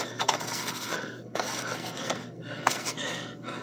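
Soft rubbing and scraping handling noises with a few light clicks and knocks.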